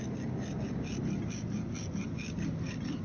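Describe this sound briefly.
A steel cleaver blade stroked back and forth over a coarse sharpening stone.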